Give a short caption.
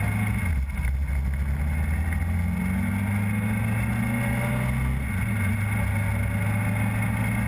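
Motorcycle engine pulling away and climbing through the gears.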